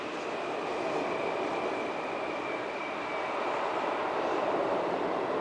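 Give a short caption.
Electric train running.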